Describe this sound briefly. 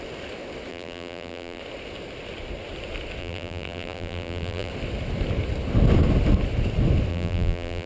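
A mountain bike riding dry, rocky dirt singletrack, with wind rushing over the microphone and the bike rattling and bumping over rough ground.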